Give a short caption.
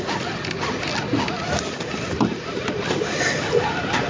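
Water sloshing and lapping around a kayak, with scattered small clicks and knocks from the fishing rod, reel and kayak gear while a hooked sockeye is played.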